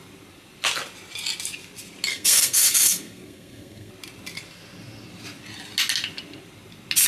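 Aerosol spray-paint can hissing in short bursts, about five in all, the longest and loudest about two and a half seconds in.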